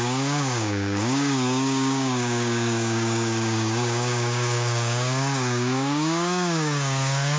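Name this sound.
chainsaw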